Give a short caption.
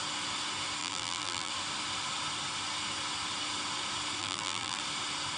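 Automatic light pole welding machine running.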